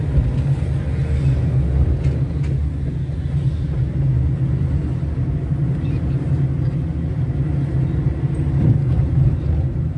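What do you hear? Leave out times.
Steady low rumble of a car driving slowly in city traffic: engine and tyre noise.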